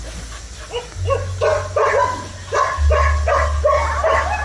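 A dog barking in a quick run of short barks, about three a second, starting about a second in.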